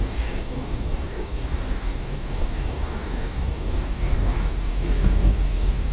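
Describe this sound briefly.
Wild birds calling at a distance: many short, high chirps scattered through, over a steady low background rumble.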